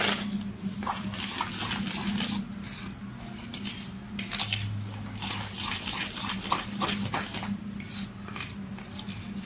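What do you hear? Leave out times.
Wet chocolate cake batter being mixed by hand in a steel bowl: irregular wet squelches and splats as the flour is worked into the milk and oil, over a steady low hum.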